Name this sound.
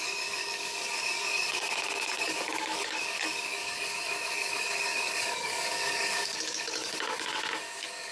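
cordless drill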